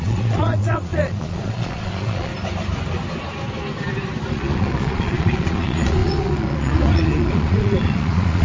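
Small petrol go-kart engines running as the kart slows and rolls into the pit lane among other karts. The engine drone eases off a couple of seconds in and grows louder again after about five seconds.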